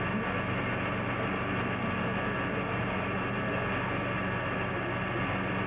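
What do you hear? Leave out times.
Steady hiss with several unchanging hum tones running through it, the noise of a quiet room recording played back loud. The uploader hears these long tones as a child making sounds in the background.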